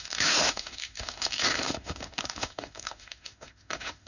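Wrapper of a Panini Top Class 2024 trading card pack being torn open and crinkled, in several short rips, the two loudest about half a second and one and a half seconds in.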